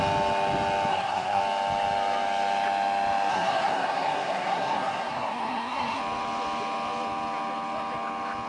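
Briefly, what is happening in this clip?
Paramotor engine and propeller running at a steady high, even drone as the powered paraglider passes overhead.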